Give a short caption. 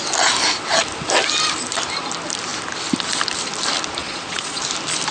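Kitchen knife cutting raw chicken thigh on a wooden cutting board: quiet, scattered crisp cuts and clicks of the blade against the board.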